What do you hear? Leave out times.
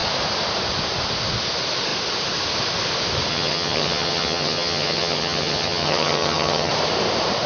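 Ocean surf breaking on a beach.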